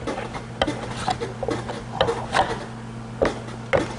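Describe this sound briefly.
Venetian plaster trowel scraping and clicking against a board as plaster is spread in short strokes: irregular ticks and scrapes.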